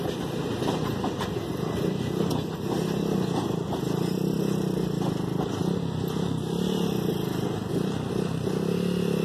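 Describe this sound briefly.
Empty freight wagons rolling past on the rails, a steady rumble with scattered clicks of wheels over the track.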